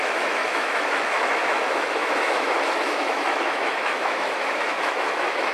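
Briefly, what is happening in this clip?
Freight train of boxcars and tank cars rolling past.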